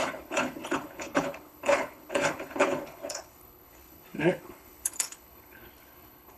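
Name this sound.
ratchet wrench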